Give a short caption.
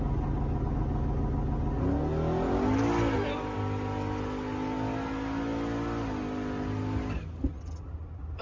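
Twin-turbo Chevrolet Silverado's engine heard from inside the cab as the truck drives. Its pitch climbs in steps.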